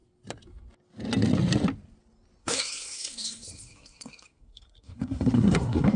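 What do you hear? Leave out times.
Glass bottles and jars shattering one after another.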